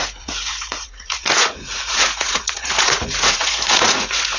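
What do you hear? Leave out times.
Bubble wrap crinkling loudly as it is pulled and unwrapped by hand, in irregular bursts with many sharp clicks.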